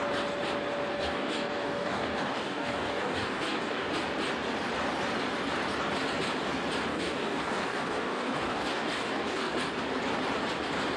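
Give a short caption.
Freight train of loaded timber wagons rolling past, a steady rumble of wheels on rails with rapid clickety-clack over the rail joints.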